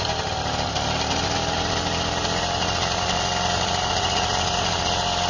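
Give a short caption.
Small two-stroke engine of a 1956 Husqvarna Novolette moped running on a stand with its rear wheel lifted.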